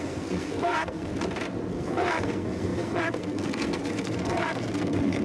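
Inside a car driving in heavy rain: a steady rumble of engine, tyres on the wet road and rain on the body. Over it the windscreen wipers sweep with a short swish about once every second or so.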